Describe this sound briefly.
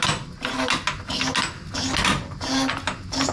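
Hydraulic floor jack being worked by its long handle to lower a zero-turn mower's front onto a jack stand.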